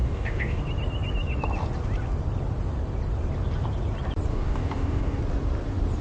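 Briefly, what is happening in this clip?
Green parrots in a treetop giving short, scattered calls.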